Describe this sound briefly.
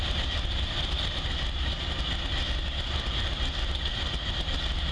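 Diesel-electric freight locomotives running, a steady deep rumble with a constant high-pitched whine on top.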